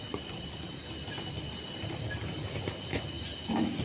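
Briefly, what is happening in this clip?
Night chorus of crickets and other insects, a steady high-pitched trilling, with a few faint clicks scattered through it.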